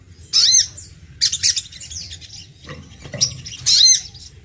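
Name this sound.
sunbird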